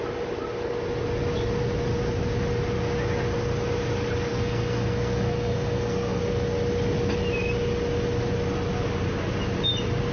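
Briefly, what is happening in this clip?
Steady drone of a roll-on/roll-off ferry's engines and machinery, with a constant hum tone over a rumble.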